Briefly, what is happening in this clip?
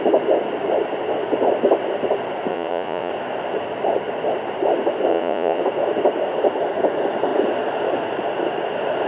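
Pocket fetal Doppler's speaker giving a steady hiss with rapid, irregular pulses as the probe is moved over the gelled belly, searching for a fetal heartbeat in early pregnancy.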